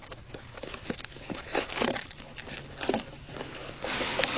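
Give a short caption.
A cardboard shipping box being cut open and unpacked by hand: irregular scraping, tearing and rustling of cardboard, with short knocks as the boxes and packed canopy are handled on a plastic folding table.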